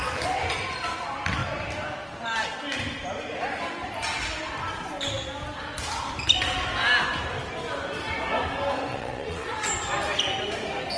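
Badminton play in a large, echoing gymnasium: sharp cracks of rackets hitting a shuttlecock, a second or more apart, with footfalls on the wooden court floor and voices in the hall.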